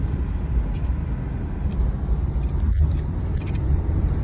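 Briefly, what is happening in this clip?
Box Chevy Caprice driving, its engine and tyre rumble heard through an open window, with irregular gusts of wind noise on the microphone.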